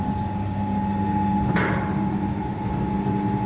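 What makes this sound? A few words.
ribbon blender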